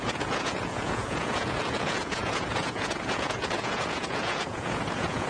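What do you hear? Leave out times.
Wind rushing over a bike-mounted camera's microphone on a BMW motorcycle at road speed, with a low engine hum that drops out several times underneath.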